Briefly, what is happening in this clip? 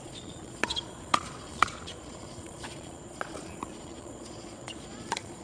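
Pickleball rally.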